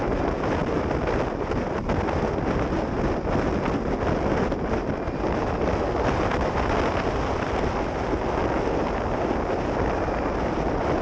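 Steady wind rush buffeting a chest-mounted camera's microphone while riding a 2013 Kawasaki Ninja 300 at road speed, with the motorcycle's engine running underneath.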